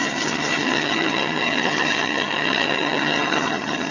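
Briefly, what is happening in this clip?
Two walk-behind concrete floor grinders running, their diamond grinding plates with double buttons working the concrete: a loud, steady grinding noise with a high, steady motor whine.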